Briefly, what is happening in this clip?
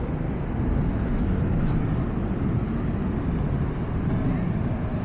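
Wind buffeting the microphone, a low rumbling rush that swells and eases, with the wash of breaking surf beneath it.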